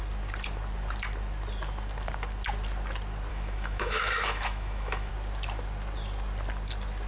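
Close-up chewing of a mouthful of rice and fried tempeh, with scattered light clicks of a metal spoon and fork against a ceramic plate and a short noisy scrape or slurp about halfway through. A steady low hum runs underneath.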